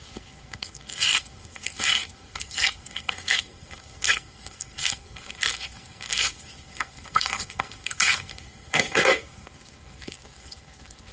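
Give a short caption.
Stiff plastic mould tray crackling and clicking as it is flexed and tipped to let pink slime peel out of it.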